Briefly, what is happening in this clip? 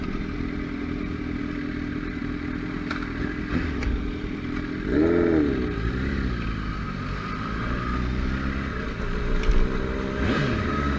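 Yamaha R1 sport bike's inline-four engine running and revving while riding.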